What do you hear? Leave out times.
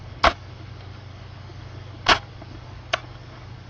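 Irregular sharp clicks and taps, about a dozen.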